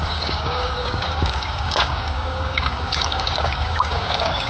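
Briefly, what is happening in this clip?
Water sloshing and dripping as fish are rinsed by hand in a bamboo basket dipped in a river, over a low steady rumble.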